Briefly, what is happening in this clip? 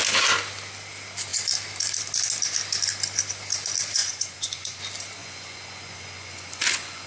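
A plastic pouch of small steel saw blades being handled.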